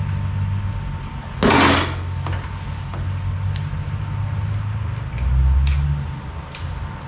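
Metal clanking of hand tools and the just-removed stock rear shock absorber being handled on a Harley-Davidson Road Glide. One loud clank comes about one and a half seconds in, then a few light metallic clicks, over a steady low hum.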